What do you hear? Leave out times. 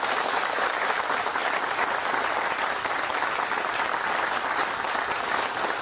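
Crowd applauding: dense, steady clapping that starts suddenly and keeps up without a break.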